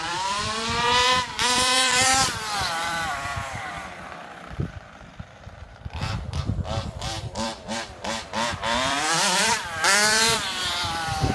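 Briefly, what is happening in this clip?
HPI Baja 5B 1/5-scale RC buggy's two-stroke petrol engine revving hard, with quick throttle blips, as it drives up and down the road.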